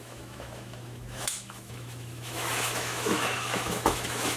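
Fabric rustling and strap knocks from a hunting backpack loaded with weight plates as it is handled and shouldered, rising about halfway through, over a steady low hum. A couple of sharp knocks come early on.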